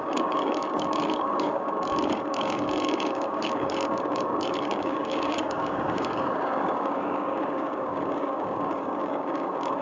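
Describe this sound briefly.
Bicycle ridden along a paved road: steady rolling tyre and wind noise with a faint steady hum.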